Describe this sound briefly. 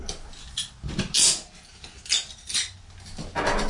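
Cordless power driver whirring with clicking and rattling as it drives screws up into the underside of a wall-hung propane heater's sheet-metal cabinet.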